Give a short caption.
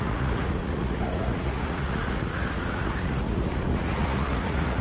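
Touring motorcycle cruising on the open road: a steady rush of wind over the camera's microphone, with the engine running underneath.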